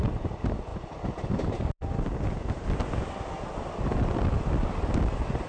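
Wind buffeting the earphone microphone over the running rumble of a moving express train, heard from on board. The sound cuts out for an instant about two seconds in.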